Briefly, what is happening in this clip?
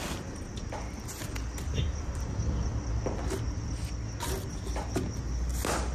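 Crickets chirping faintly and steadily at night.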